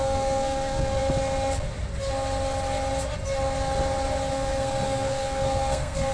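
Air horn of a German-built Henschel diesel locomotive sounding in long held blasts, cut by short gaps about one and a half seconds in and again about five and a half seconds in, over the steady low rumble of the moving locomotive.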